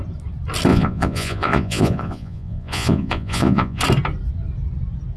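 Irregular metallic clicks and clanks of a wrench and socket working on a car's front brake caliper bolts, about a dozen sharp strokes in small groups between about a half and four seconds in.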